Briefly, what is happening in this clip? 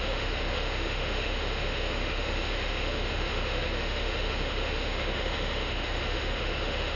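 Tow truck's engine idling steadily.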